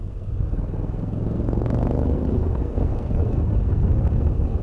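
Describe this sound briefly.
Heavy wind buffeting on the microphone of a moving vehicle.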